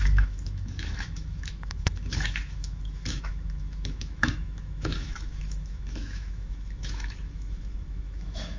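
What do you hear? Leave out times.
Raw peeled shrimp squeezed and rubbed by hand in water in a plastic bowl: irregular wet squelches and small splashes, over a faint low hum.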